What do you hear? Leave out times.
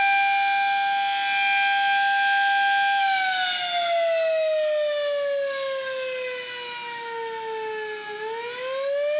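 Sterling Model M electromechanical siren sounding the attack/wail signal.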